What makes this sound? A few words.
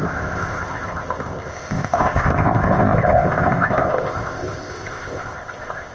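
scuba regulator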